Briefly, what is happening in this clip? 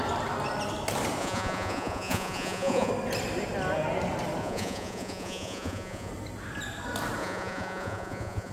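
Badminton rackets hitting the shuttlecock, as sharp, irregularly spaced strikes throughout, with players' voices in between, echoing in a large sports hall.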